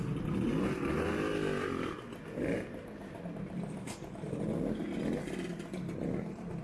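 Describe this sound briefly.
Classic motor scooters idling and pulling away one after another.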